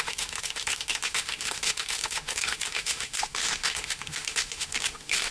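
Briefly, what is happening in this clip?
Plastic water bottle shaken and handled right at the microphone: a dense run of quick, faint crackling clicks.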